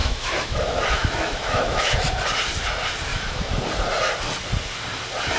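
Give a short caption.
Flying Pig high-velocity dog-grooming dryer blowing hot air through its hose onto a wet motorcycle: a steady, loud rush of air whose tone shifts as the nozzle is moved over the bike.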